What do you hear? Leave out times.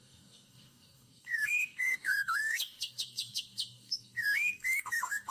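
White-rumped shama (murai batu, a Bornean bird) singing loud bursts of rising and falling whistles and fast chattering notes.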